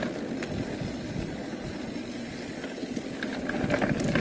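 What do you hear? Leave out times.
Mountain bike ridden fast on a dirt trail: tyres rolling over dirt and the bike rattling.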